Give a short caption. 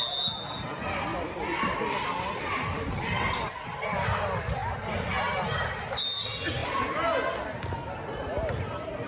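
Basketball dribbled and bouncing on a hardwood gym floor, echoing in a large hall, with indistinct voices of players and spectators throughout.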